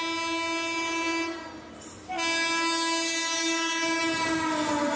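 Horn of a WAP-5 electric locomotive running through: a blast of about a second and a half, then after a short gap a long second blast whose pitch drops near the end as the locomotive passes. The train's rumble grows beneath it.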